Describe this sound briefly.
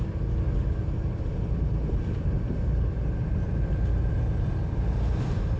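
Volvo B7TL double-decker bus under way, heard from the upper deck.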